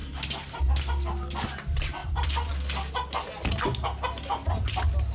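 Domestic chickens clucking, a quick string of short clucks several a second, over a low steady hum.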